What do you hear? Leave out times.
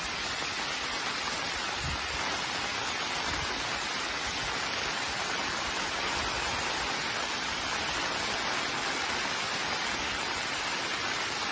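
Water pouring over a dam's overflow spillway.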